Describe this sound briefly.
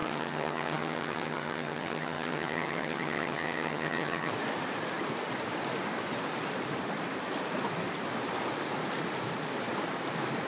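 Steady rushing noise of rippling estuary water, with wind on the microphone.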